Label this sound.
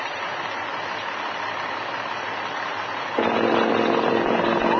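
helicopter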